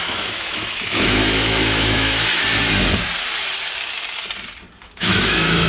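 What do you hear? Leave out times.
Corded hand-held rotary power tool with a cutting bit, boring into fiber-cement (Hardie board) siding. It runs in three bursts, each with a high whine rising as the motor spins up and falling as it winds down.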